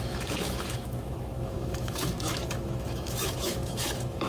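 A fork cutting and pulling apart a cheese-topped boneless chicken wing, with faint, irregular scrapes and taps of the fork against the pan.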